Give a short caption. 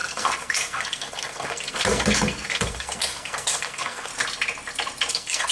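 Egg frying in hot coconut oil in a pan, sizzling with a dense run of sharp crackles and spatters.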